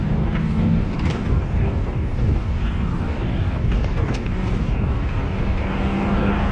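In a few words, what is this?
SUV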